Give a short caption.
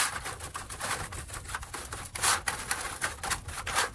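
A stiff paintbrush scrubbing a rusty chainsaw bar and chain in a shallow steel tray of liquid, in irregular strokes with splashing and the chain's links clinking.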